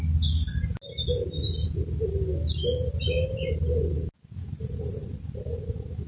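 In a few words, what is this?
bird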